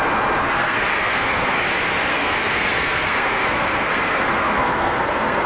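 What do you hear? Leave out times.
Onboard audio of a Ritewing Mini Drak FPV flying wing in flight: loud, steady wind rush over the airframe with the electric motor and propeller whining underneath, its pitch shifting up and down a few times with the throttle.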